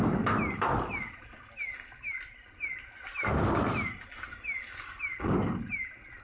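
Night chorus of tropical wildlife: a steady high insect whine with a rapid train of short falling chirps, about three a second. Three short noisy rustling bursts break in, one soon after the start, one in the middle and one near the end.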